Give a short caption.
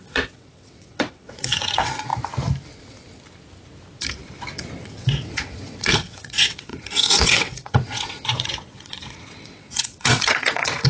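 Brittle plastic of a Jaguar XK8 headlamp reflector cracking and crunching as it is broken away from the lens with a hand tool, in irregular sharp clicks with short pauses, small pieces clattering onto the tray. The plastic is crumbling after being left soaking in petrol.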